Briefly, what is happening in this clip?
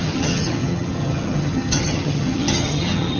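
Ash gourd strips being stirred with a spatula in oil in a kadai, sizzling, with a few sharp scrapes and knocks of the spatula against the pan. A steady low hum runs underneath.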